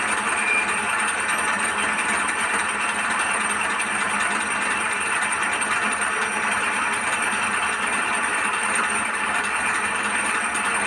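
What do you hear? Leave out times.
CNC lathe running through a machining cycle.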